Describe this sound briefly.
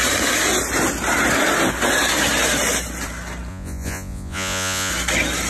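Traxxas TRX-4 RC crawler's electric motor and gears running as its tyres churn through wet snow and slush.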